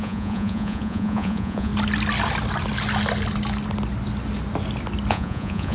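Many small fish flapping and splashing in shallow muddy water: scattered small splashes and ticks, thickening into a patch of trickling and splashing about two seconds in. A steady low hum runs underneath.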